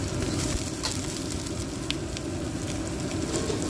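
Soaked rice sizzling steadily in hot oil in a wok, with a few faint ticks.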